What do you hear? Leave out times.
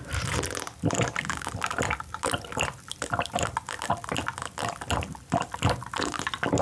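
Close-miked gulping as a drink is swallowed from a glass mug.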